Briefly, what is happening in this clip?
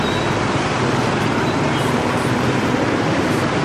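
Steady street traffic noise from a moving motorbike in dense scooter traffic: small motorbike engines running close by.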